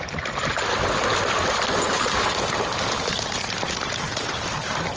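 Several dogs running and splashing through shallow water: a dense splashing with scattered sharp clicks. It is heaviest about two seconds in and eases off as the dogs come out of the water.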